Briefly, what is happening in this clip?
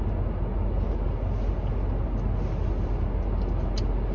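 Steady low rumble of a car's cabin and engine.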